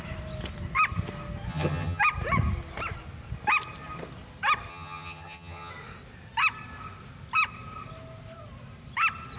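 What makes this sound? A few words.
dog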